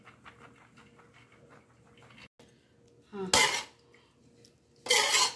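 Light patter of boiled rice being spread into a metal cooking pot, then two short loud scrapes of a metal utensil against the pot, about a second and a half apart.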